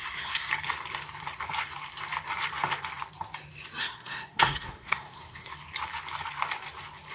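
Wire whisk stirring a thick egg-and-vegetable batter in a glass bowl: faint, quick scrapes and clicks, with one sharper knock a little past halfway, likely the whisk striking the bowl.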